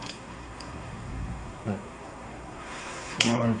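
A sharp single click from a handheld steel tape measure, followed by a couple of faint ticks, over a low steady hum.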